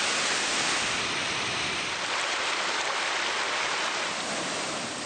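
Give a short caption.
Floodwater rushing in a torrent: a steady, even rush of water.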